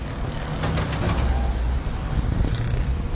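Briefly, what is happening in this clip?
Mad Bomber class race car's engine running under power, heard loud from inside the cockpit, with wind buffeting the microphone and many rattles and knocks from the car's body.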